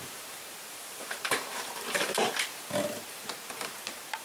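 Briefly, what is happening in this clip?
A few soft knocks and a short creak as the lid of a storage bench is lifted and lightsaber hilts are taken out of it.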